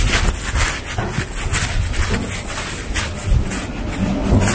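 Footsteps of someone walking on pavement, about two steps a second, over a low background rumble.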